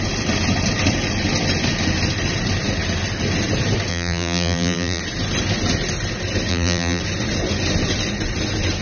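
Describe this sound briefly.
Machinery motor running steadily, with a strong high hiss over it.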